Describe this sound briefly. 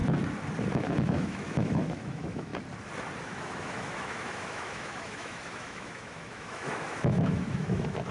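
Aerial fireworks shells bursting: deep booms at uneven intervals, several in quick runs of two or three, over a steady hiss.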